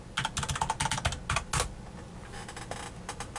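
Computer keyboard being typed on: a single key click, then a quick run of about a dozen keystrokes, then two harder key strikes, as a login is entered at the lock screen.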